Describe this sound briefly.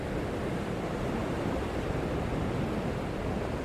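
Sea surf washing onto a sandy shore.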